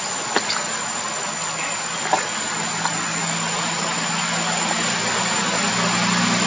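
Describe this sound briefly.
Outdoor ambience: a steady high-pitched insect drone over a background hiss.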